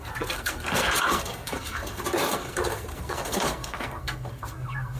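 Broiler chickens calling with low clucks, and three short bursts of rustling and knocking as a hen is handled into a plastic scale bowl.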